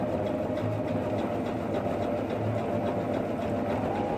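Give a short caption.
Electric household sewing machine running steadily, zigzag-stitching two pieces of leather together.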